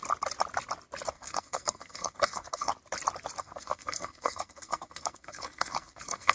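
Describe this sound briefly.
Weimaraner lapping water from a plastic travel-bottle trough.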